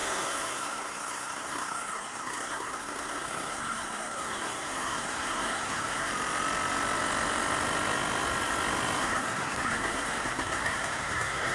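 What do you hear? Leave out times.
VéloSoleX 2200's 49 cc two-stroke engine running under way, its whine wavering up and down in pitch.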